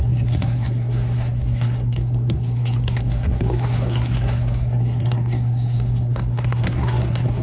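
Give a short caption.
Hands crushing and crumbling reformed gym chalk blocks: a continuous run of dry crunches and crackles.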